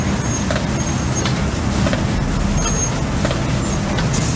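Truck-mounted leaf vacuum running steadily: a continuous low machine drone with the rush of air through its wide suction hose as it draws leaves off the curb.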